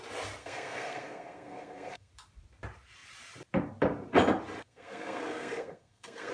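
Packing paper and a cardboard box rustling as the box is unpacked, then several sharp knocks and thumps about halfway through as a metal tin is lifted out and set on the table, followed by more rustling.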